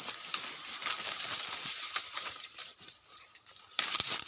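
Rustling and crackling of dry leaves and twigs in forest undergrowth as people move through it: many small irregular crackles, with a louder burst of rustling near the end.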